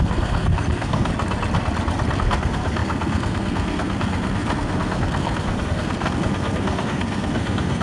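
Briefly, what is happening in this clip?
Yanmar two-wheel hand tractor's single-cylinder diesel engine running steadily with a fast, even chugging, working under load as it plows through a flooded rice paddy; its loudness swells and eases as the load changes.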